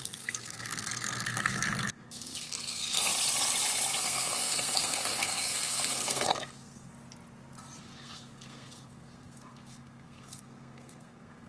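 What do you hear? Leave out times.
Kitchen tap running into a sink.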